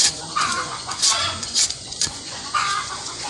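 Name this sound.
digging tool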